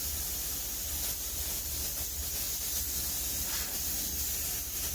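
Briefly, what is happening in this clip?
Gravity-feed paint spray gun hissing as the trigger is held on two long passes along a truck door.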